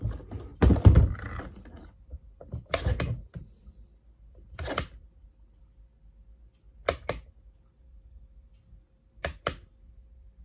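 Toggle switches on a FlySky hobby radio transmitter clicking, mostly flicked in quick pairs, which steps the model's lights through their flashing sequences. A heavier knock about a second in.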